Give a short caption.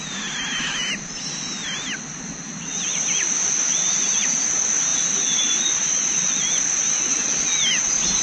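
Birds chirping: many short, falling calls repeated over and over, over a steady high-pitched buzz.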